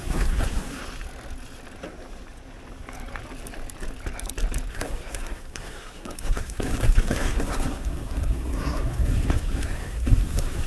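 Commencal Meta TR mountain bike riding down a dirt trail: tyres rumbling over the ground, with chain and frame rattling and clicking, and wind noise on the microphone. It gets louder about six and a half seconds in.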